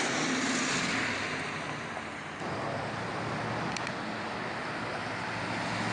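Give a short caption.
Classic American muscle cars driving past one after another, engines running and revving as they pull away, among them a Mustang fastback, a Plymouth Barracuda and a Chevelle.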